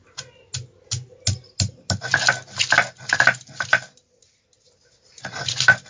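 Stone roller (nora) knocking down on a flat grinding stone (shil), about three blows a second, as garlic, ginger and chilli are crushed, then scraping back and forth as they are ground into paste. The grinding stops for about a second and starts again near the end.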